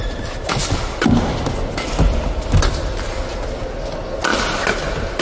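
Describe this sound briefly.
Badminton rackets striking a shuttlecock in a fast doubles rally: six sharp smacks at uneven spacing.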